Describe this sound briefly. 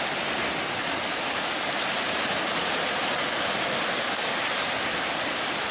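Steady rushing of sea water washing over rocks and into narrow sea caves, swelling and easing slowly.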